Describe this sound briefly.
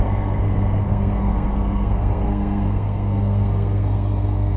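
Scag Cheetah zero-turn riding mower running steadily while cutting grass, a continuous engine hum.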